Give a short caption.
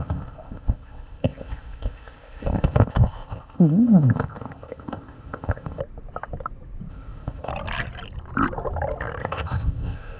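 Muffled underwater gurgling and bubbling, with irregular knocks and rustles of a diver's hands moving over the riverbed, heard through a camera held under water.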